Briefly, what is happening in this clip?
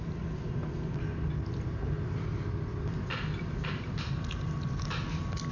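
Mouth sounds of a person eating chicken biryani with the hand: wet smacking and chewing.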